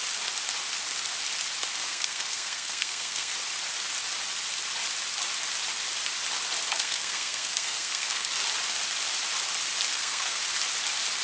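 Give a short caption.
Steady rainfall: an even hiss of many drops, with scattered sharper ticks of single drops hitting a surface.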